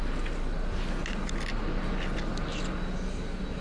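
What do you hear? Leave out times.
Steady low hum in a tour bus cabin.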